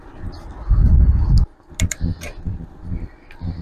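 Low wind rumble on the microphone of a moving bicycle, swelling strongly about a second in. A few short sharp clicks come halfway through.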